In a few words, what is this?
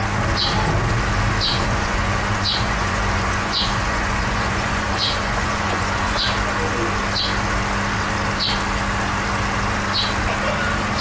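animal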